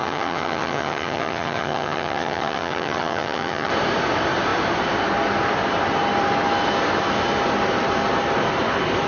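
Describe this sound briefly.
Model trains running on a large layout: a steady rumble of wheels on track, with a steady hum held throughout.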